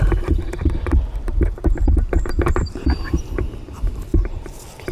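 Gloved hands working quarter-inch poly drip tubing onto a barbed connector in the main line: irregular rubbing, tapping and clicking handling noises over a low rumble.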